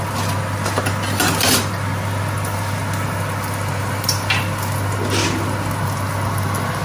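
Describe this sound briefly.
Pasta water boiling in a steel pot and guanciale sizzling in a pan on a gas hob, under a steady low hum.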